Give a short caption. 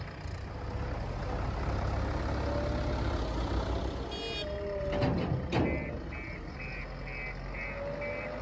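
JCB 3DX backhoe loader's diesel engine running steadily while it works.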